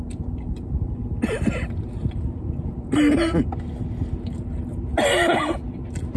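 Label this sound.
cough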